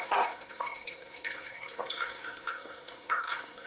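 Thick hot milk mixture pouring from a stainless steel saucepan into a glass dish: a faint, uneven liquid trickle and splash, with a few light clicks.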